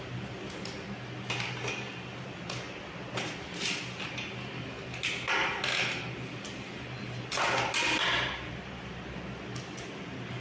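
Knife slicing green chillies on a wooden cutting board: scattered light taps and clicks, with two louder clattering bursts a little past the middle and about two-thirds of the way through, over a steady low hum.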